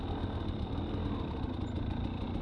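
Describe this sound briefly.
2018 Husqvarna TX300's two-stroke dirt bike engine running under a rider on trail.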